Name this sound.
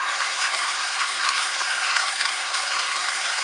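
belt sander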